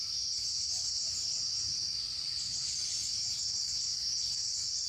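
Insects chirring in a steady, high-pitched drone that goes on without a break.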